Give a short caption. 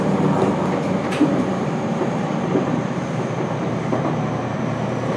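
Running noise heard inside an 811 series electric train's motor car, with the traction motor whine falling steadily in pitch as the train slows. A few sharp knocks come from the wheels and track.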